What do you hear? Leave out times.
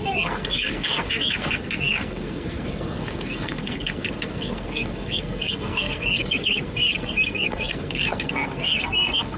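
Ducklings peeping.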